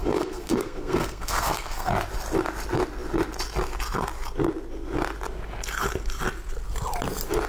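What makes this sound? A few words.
ice chewing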